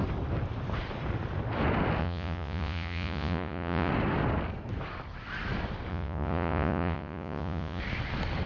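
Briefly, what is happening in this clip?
Skis hissing through deep powder snow with wind rushing over the microphone.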